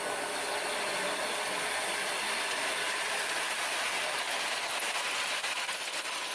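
A large-scale garden-railway model of a Rhaetian Railway Crocodile electric locomotive and its hopper wagons rolling past, with the gear drive whirring and the wheels clicking on the track. It is loudest as the train passes, about five and a half seconds in.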